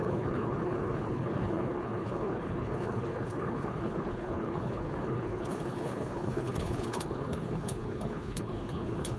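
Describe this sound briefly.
A car driving, heard from inside the cabin: steady low road and engine noise.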